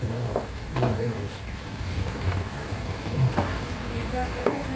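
Chicken pieces sizzling in spice sauce in a stone-coated non-stick pan while being stirred and turned with spatulas, which scrape and knock against the pan a few times.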